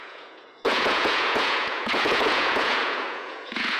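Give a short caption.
Aerial fireworks going off in quick succession.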